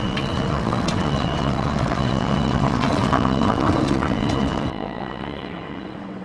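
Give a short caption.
A car driving slowly over cobblestones, its tyres rumbling and clattering with scattered sharp clicks over the engine.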